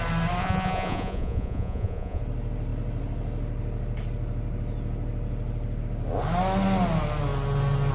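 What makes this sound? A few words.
chainsaw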